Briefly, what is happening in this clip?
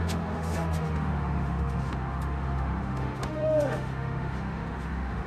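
Tennis balls struck by racket strings.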